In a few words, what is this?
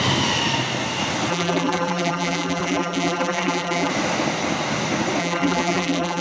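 train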